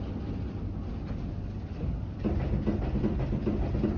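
PCB assembly-line machinery running: a steady low mechanical rumble with light clatter. It grows louder and busier about two and a half seconds in.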